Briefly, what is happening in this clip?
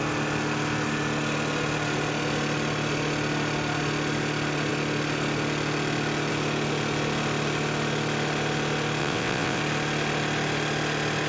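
Air-powered vibratory screener running, its Cleveland Vibrator 1200 VMSAC air-cushioned piston vibrator shaking a screen deck loaded with animal feed pellets.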